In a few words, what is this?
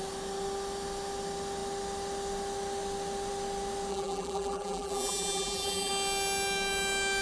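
router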